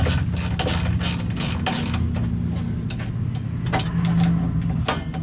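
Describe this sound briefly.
Hand ratchet clicking in quick runs as bolts are driven.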